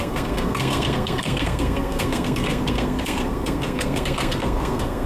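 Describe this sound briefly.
Typing on a computer keyboard: a run of quick, irregular, faint key clicks as lines of code are entered.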